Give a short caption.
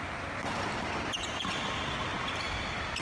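Doubles badminton rally.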